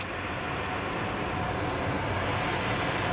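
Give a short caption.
Steady rushing-air noise with a faint low hum underneath, like a blower or air-handling unit.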